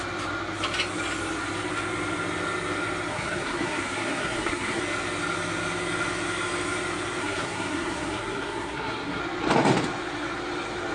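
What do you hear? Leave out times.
A steady machine hum, with scattered knocks and clatter as metal parts of a traction bed frame and a board are handled and fitted.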